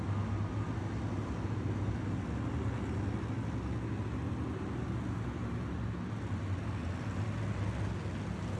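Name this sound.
monster truck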